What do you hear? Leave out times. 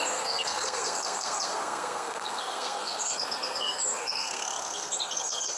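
Songbirds singing over a steady outdoor hiss: a mix of fast, high trills and short chirps from several birds, with a few faint lower calls under them.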